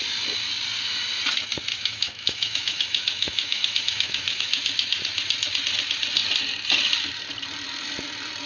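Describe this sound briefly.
Battery-powered Thomas & Friends toy trains whirring and clicking as their small motors and gears drive them along plastic track. The clicking is rapid and even in stretches, with a few louder clatters as the trains tip off the track and fall. There are two brief breaks in the sound.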